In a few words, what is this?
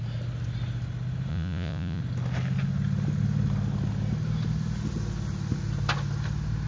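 Jeep engine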